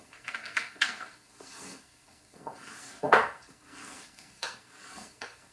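Light clicks and knocks of small objects being handled and set down on a wooden table, with one louder clack about three seconds in.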